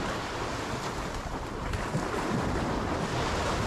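Small surf washing onto a sandy beach, with wind buffeting the microphone in gusts.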